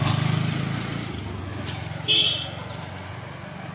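Motorcycle engine running as it rides off, loudest at first and fading from about a second in as it pulls away. A brief high-pitched sound comes a little past halfway.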